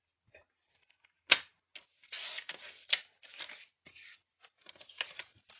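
Paper trimmer cutting cardstock: a sharp click about one and a half seconds in, then a short rasp of the blade through the card. After that come more clicks and paper sliding and rustling as the cut pieces are handled on the trimmer.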